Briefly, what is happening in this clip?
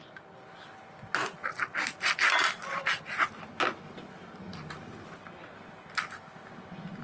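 Shell of a giant river prawn cracking and pulling away under the fingers as it is peeled by hand on a plastic cutting board: sharp clicks and crackles in short clusters.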